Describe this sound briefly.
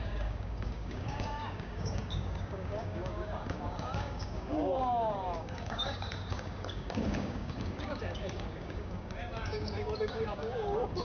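Football being kicked and bouncing on a hard outdoor court in a five-a-side game, sharp thuds scattered through, over players' shouts and calls.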